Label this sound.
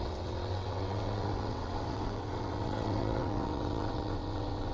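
motorcycle engine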